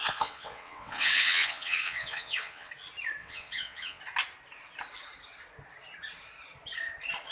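A metal spoon scraping and clinking against a stainless steel bowl as a mashed jujube and spice mix is spooned into a small bowl. There is a louder rustling scrape about one and a half seconds in, and a few sharp knocks.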